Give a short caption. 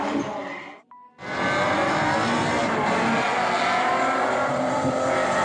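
Drift cars' engines revving up and down with tyres squealing as they slide.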